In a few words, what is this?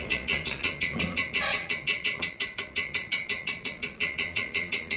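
welding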